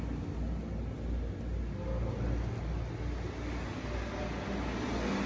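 Steady low rumble and hiss of indoor background noise, with no distinct event standing out.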